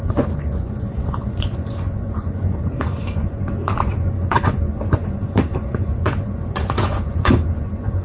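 Someone eating: irregular light clicks and taps, with chewing, getting busier and sharper in the second half.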